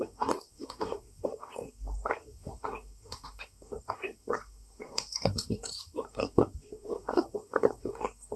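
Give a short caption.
Close-miked chewing of crispy pork: an irregular, rapid run of crunches with wet mouth sounds between them.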